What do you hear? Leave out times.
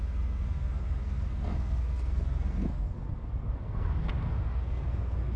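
Off-road vehicle engine running with a steady low drone, with scattered knocks and clunks over it.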